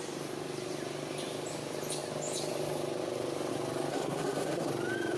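A motor vehicle's engine running with a steady low hum, growing louder over the last few seconds.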